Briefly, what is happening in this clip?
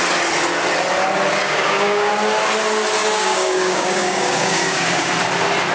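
Mini truck race engines running hard as a pack of trucks laps the track, a continuous engine drone whose pitch drifts up and down as they pass.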